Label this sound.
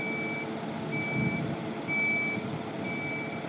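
backup alarm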